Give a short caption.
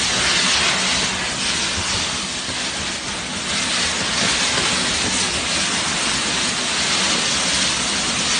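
Cardboard box being pushed and sliding across the floor.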